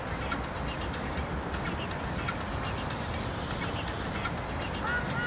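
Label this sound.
outdoor ambience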